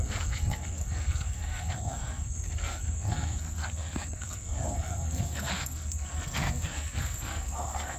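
American Staffordshire terrier growling as it pulls and tugs hard on a bite tug held by its handler.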